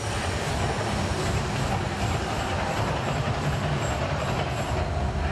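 The Mirage volcano erupting: a loud, steady rumbling roar, its deep low rumble swelling near the end.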